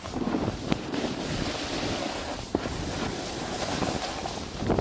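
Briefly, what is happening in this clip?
Rushing noise of skiing downhill: skis hissing and scraping over snow, with wind buffeting the microphone. A few sharp clicks stand out over the steady rush.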